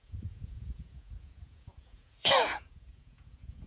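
A person coughs once, sharply, about halfway through, over a low rumble on the microphone.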